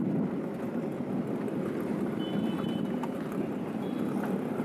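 Auto-rickshaw ride heard from the passenger seat: the small engine running steadily under road and traffic noise.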